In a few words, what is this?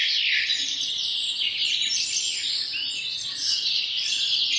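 songbird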